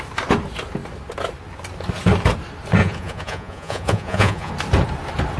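Several sharp knocks and clatter from a PS4's plastic casing and parts being handled and pulled apart, the loudest about two, two and a half and four seconds in.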